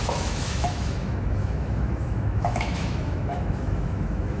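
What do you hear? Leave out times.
About six light clicks and taps of hard objects being handled, each with a brief ring, over a steady low hum.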